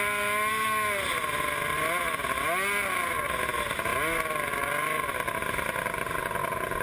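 Race boat's outboard engine running at low speed, its pitch dipping and rising again several times as the throttle is eased off and back on.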